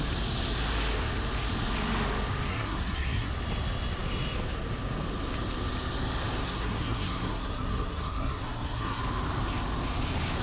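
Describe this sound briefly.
Motorcycle underway: a steady loud rumble of the engine mixed with wind buffeting on the microphone and road noise.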